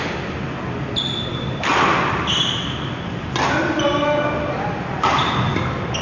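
Badminton rally: rackets striking the shuttlecock in turn, five sharp hits about every one and a half seconds, with short squeaks from court shoes on the floor between the hits.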